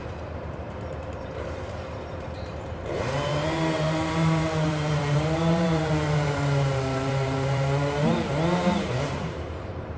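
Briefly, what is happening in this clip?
Chainsaw running at full throttle in two bursts.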